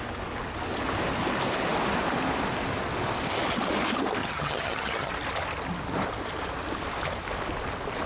Beach, Sound of the waves
Zoom H4n+Rode NT4